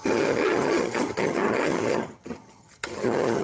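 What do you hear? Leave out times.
Crosscut hand saw cutting across a wooden board, stroke after stroke, in three spells with two short breaks.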